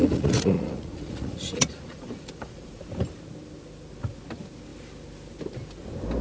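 Car engine and tyres rumbling inside the cabin as the car crawls along a rutted dirt road, with scattered knocks and rattles as it jolts over the ruts. The rumble is louder near the start, eases off in the middle, and rises again about six seconds in.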